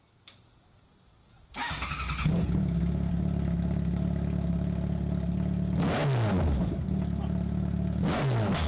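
2014 Yamaha FJR1300's inline-four engine run with no exhaust pipes fitted, open at the headers: it cranks briefly and starts about one and a half seconds in, then idles really loud. It is revved twice near the end, the revs falling back each time.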